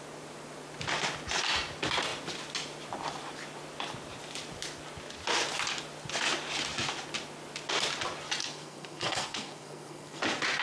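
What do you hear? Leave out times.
Dog batting and nosing a plastic track-and-ball cat toy across a hardwood floor.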